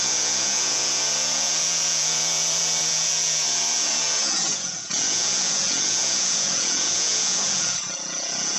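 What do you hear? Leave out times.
Motorized bicycle's small two-stroke kit engine revved over and over while standing, its pitch climbing and falling with each blip of the throttle, a high-pitched buzz that sounds like a dental drill. It runs cleanly with its carburetor jetting fixed.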